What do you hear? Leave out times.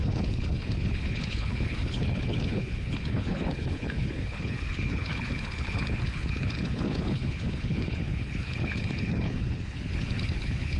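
Scott Ransom enduro mountain bike descending a bumpy dirt trail: heavy wind noise on the microphone over the rumble of the tyres, with frequent knocks and rattles from the bike over the bumps and a steady high whine throughout.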